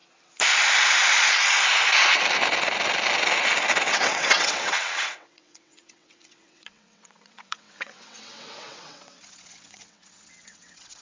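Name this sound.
blowtorch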